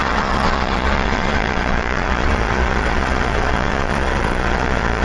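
Diesel multiple unit engine idling at a standstill: a steady low drone that does not change.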